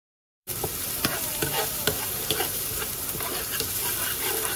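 Thinly sliced onions sizzling in hot ghee in a nonstick pan, stirred with a slotted spatula that scrapes and taps against the pan bottom. The sound cuts in suddenly just under a second in; the onions are being fried only until translucent.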